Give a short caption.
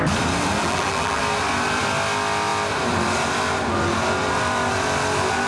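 Ford Fairlane drag car doing a burnout: its engine revs high while the rear tyres spin on the pavement.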